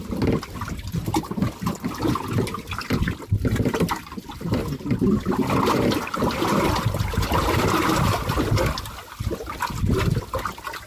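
Sea water lapping and sloshing against the hull of a small fishing boat, an irregular wash that swells louder about six and eight seconds in.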